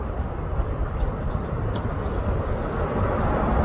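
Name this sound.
traffic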